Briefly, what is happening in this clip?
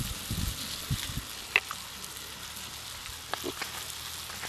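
Chopped tomatoes and onions frying in an oiled wok, a steady sizzling hiss broken by scattered sharp pops.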